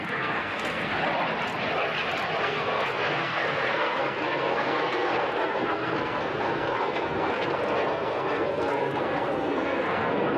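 Northrop F-5E Tiger II jet fighter flying past, its twin J85 turbojets making a loud, steady rushing jet noise. A hollow tone in the rush sinks slowly in pitch and rises again near the end.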